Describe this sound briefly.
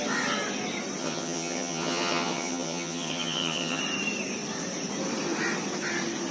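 Outdoor park ambience with birds chirping and calling at intervals, over a steady high-pitched whine.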